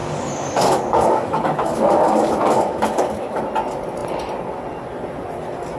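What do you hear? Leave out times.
Metal platform hand truck rattling over pavement.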